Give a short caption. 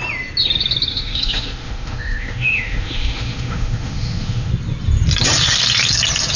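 Water spraying from a garden hose into a plastic bowl of potatoes, rinsing them.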